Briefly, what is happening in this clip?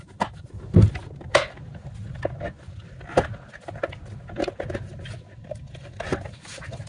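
Scattered plastic clicks and knocks from a car navigation screen unit's plastic housing being handled, turned over and pressed together.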